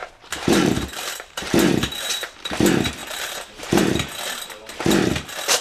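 Petrol chainsaw being pull-started: about five hard yanks on the recoil starter cord, roughly one a second, each turning the engine over briefly. The engine does not catch and run between pulls.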